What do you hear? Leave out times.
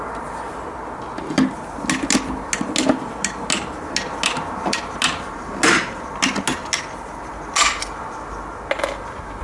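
Hand pop riveter pulling 4.8 mm rivets to fix a cockspur window handle's base to an aluminium window frame: a quick run of sharp clicks in two bursts with a short pause between.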